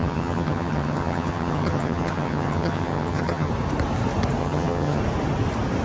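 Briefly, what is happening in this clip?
Steady low rumble of road traffic or a moving vehicle, growing a little louder.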